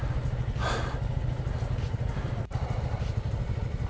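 Royal Enfield Classic 350's single-cylinder engine running steadily at low revs, an even pulsing beat.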